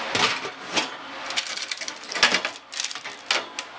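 Metal baking sheet scraping and clanking on an oven's wire rack as it is pulled out of the broiler, a string of sharp clicks and knocks with one sharp click about halfway through, over a steady hiss.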